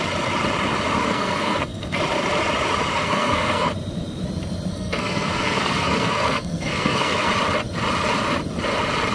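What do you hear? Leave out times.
Wood lathe running while a hand-held turning tool cuts a spinning wooden blank, a loud, steady scraping hiss of shavings coming off. It breaks off again and again in short pauses as the tool is lifted and set back on.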